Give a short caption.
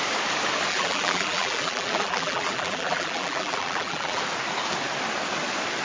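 Water rushing over rocks in a creek, a steady hiss with no clear events.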